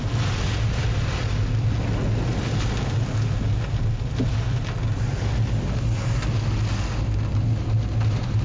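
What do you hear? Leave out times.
Heavy rain drumming on a car and its tyres splashing through water on a flooded road, heard from inside the moving car over a steady low engine and road rumble.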